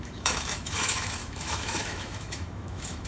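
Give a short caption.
Dry dog kibble clattering in a food bowl as dogs eat from it: a few sharp clicks early on.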